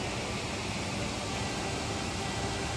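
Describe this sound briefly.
Steady rushing of a wide waterfall and the rapids below it, a constant even wash of falling water.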